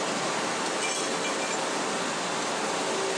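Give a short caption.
Steady factory-floor noise from rows of running machine tools.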